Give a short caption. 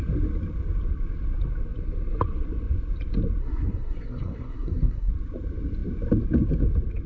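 Small motorized fishing boat (bangka) underway: a steady low engine rumble with water noise.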